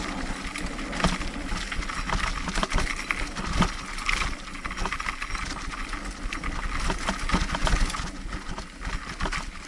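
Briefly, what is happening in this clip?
Mountain bike rolling over a bumpy dirt trail.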